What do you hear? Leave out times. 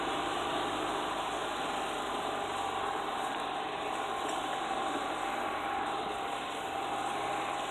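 Golf cart driving along at low speed, its motor running steadily under a continuous whine and the noise of the moving cart.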